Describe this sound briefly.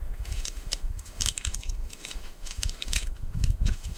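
Camping gear being handled and unpacked: a quick, irregular run of clicks, rattles and scrapes over a low rumble on the microphone.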